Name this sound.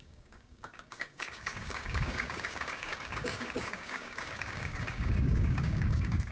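audience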